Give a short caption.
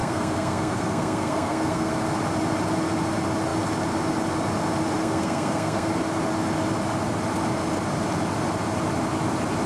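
Boeing 747 cabin noise during the approach: a steady rush of airflow and engine drone heard through the fuselage.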